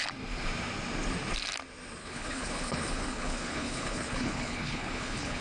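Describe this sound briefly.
Jet ski engine running under way: a steady drone with a high whine, broken several times by sharp bursts of splashing water.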